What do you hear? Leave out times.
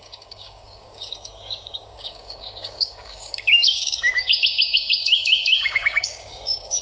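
Songbird singing.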